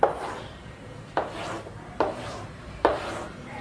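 Chalk on a chalkboard: four strokes about a second apart as vertical lines are ruled, each a sharp tap as the chalk meets the board, then a short scrape that fades as the line is drawn down.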